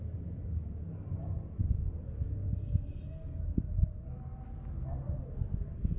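Night insects calling: a steady high drone with a short double chirp repeating about every three seconds, over low rumble and uneven knocks from a hand-held camera carried on foot across grass.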